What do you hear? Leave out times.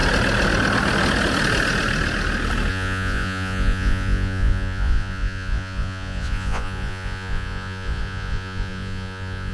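Land Rover Td5 2.5-litre five-cylinder turbodiesel starting from cold.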